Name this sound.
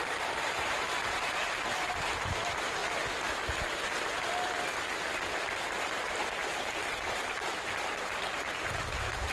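applause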